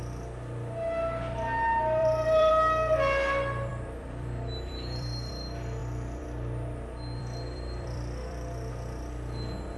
Hinookaissaikyōdanichō, Yamashina Ward, Kyoto, Japon - Kyoto Keage Hydroelectric Power Station
Kyoto (Japon)
Keage Hydroelectric Power Station